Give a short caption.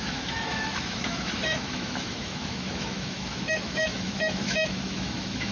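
Handheld metal detector beeping.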